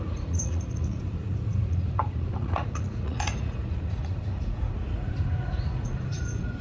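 A stainless steel food bowl set down into a wooden feeder stand: two sharp knocks a little over two seconds in and lighter clicks just after, over a steady low hum.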